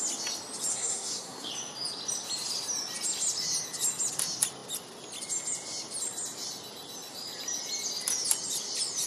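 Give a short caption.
Several small songbirds chirping and singing in quick, high, overlapping calls and trills, over steady low background noise.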